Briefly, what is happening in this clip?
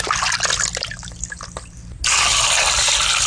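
Hands sloshing and rubbing raw quail in a metal basin of water, with irregular splashes and drips.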